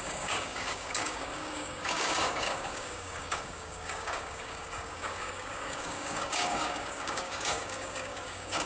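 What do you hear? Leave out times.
SANY hydraulic excavator at work.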